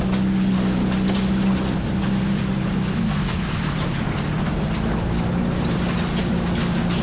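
Outboard motor on a small inflatable dinghy running at a steady cruising speed, with a constant engine drone over the rush of water past the hull.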